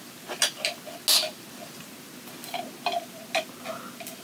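A spoon clicking and scraping against the inside of a metal can, a scatter of sharp clicks with the loudest about a second in and another few near the middle.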